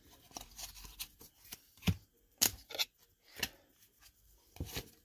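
A stack of baseball trading cards flipped through by hand, each card sliding off the stack with a short papery snap, at an irregular pace of a snap every half second to a second.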